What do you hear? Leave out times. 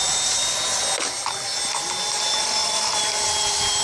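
Freewing Avanti radio-controlled jet's 80 mm electric ducted fan whining high and steady overhead, its pitch sinking slightly as it flies away. A few sharp clicks.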